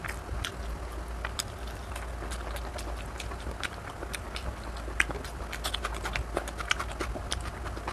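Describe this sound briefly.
Close-up chewing and mouth smacks of a person eating rice and mutton curry by hand: many small, irregular clicks and smacks over a low steady hum.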